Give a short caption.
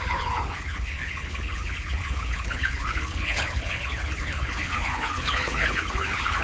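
A large flock of young broiler chickens peeping and chirping, many short calls overlapping into a continuous chatter, over a steady low hum.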